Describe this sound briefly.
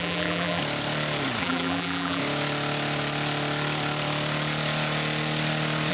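Home-built 10cc four-stroke glow-plug model engine (1-inch bore and stroke, air-rifle silencer on the exhaust) running steadily on the bench.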